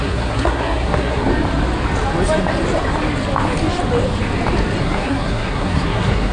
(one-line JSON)
{"title": "cologne, hohe strasse, mittags", "date": "2008-07-08 16:21:00", "description": "shopping atmosphäre mittags auf der einkaufsmeile hohe strasse, schritte, stimmen, boutiquenmusiken\nsoundmap nrw: social ambiences/ listen to the people - in & outdoor nearfield recordings, listen to the people", "latitude": "50.94", "longitude": "6.96", "altitude": "67", "timezone": "Europe/Berlin"}